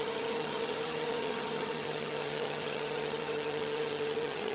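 2006 Nissan Quest's 3.5-litre V6 idling rough and misfiring on more than one cylinder, heard from inside the cabin with a steady hum over it. Near the end the engine note changes as cylinder two is cut out in a power balance test. The misfire comes from ignition coil connectors on cylinders one and three plugged in swapped.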